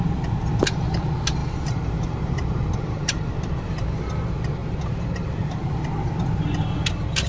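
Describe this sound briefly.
A vehicle's engine and road noise heard from inside the cabin while driving slowly: a steady low rumble, with a few short clicks along the way.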